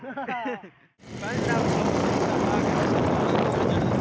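A man's voice in the first second, then, after an abrupt cut, loud rushing wind on the microphone and running noise from a moving motorcycle carrying riders, with voices over it.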